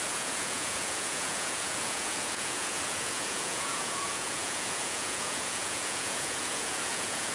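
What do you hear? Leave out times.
Waterfall cascading over rock ledges into a pool: a steady, unbroken rush of falling water.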